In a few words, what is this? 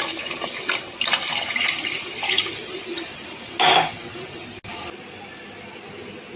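pouring water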